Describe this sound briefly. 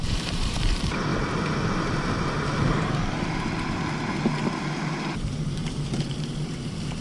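Butane canister camp stove burning under a pan of turkey and potatoes: a steady hiss of flame and frying.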